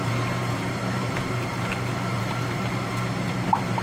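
A spoon stirring in a clear plastic cup, with a few faint ticks and one short, sharp clink about three and a half seconds in, over a steady low hum.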